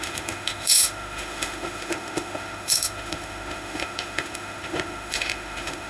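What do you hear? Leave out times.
Sporadic light clicks and clinks of large crystal diamond painting drills being picked up, moved and dropped by hand.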